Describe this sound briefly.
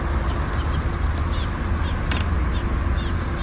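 A bird chirping in short, repeated falling notes over a low, steady rumble, with a few faint clicks.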